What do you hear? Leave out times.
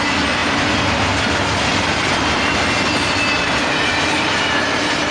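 Double-stack container well cars of a long freight train rolling past: steel wheels clattering over the rails with a steady rumble and thin, high wheel squeals coming and going. A few sharp metallic clanks stand out.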